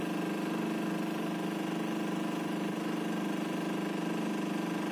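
Compression testing machine's hydraulic pump running with a steady, even hum while it loads a concrete cube; the load is still climbing and the cube has not yet failed.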